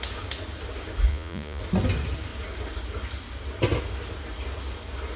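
Gas hob's spark igniter ticking about three times a second, stopping about half a second in. Then a dull thump and two clanks as the pan's glass lid is lifted off and the pan is handled on the burner grate.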